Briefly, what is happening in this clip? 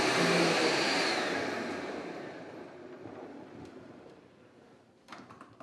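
Upright vacuum cleaner running with a loud, steady high whine.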